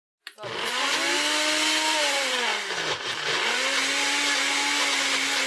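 Countertop blender pureeing a thick peach mixture: the motor starts about half a second in, slows and nearly stops about three seconds in, then spins back up and runs steadily.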